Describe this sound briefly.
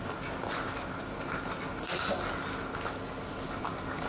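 Plastic retort food pouch rustling and crinkling as it is handled.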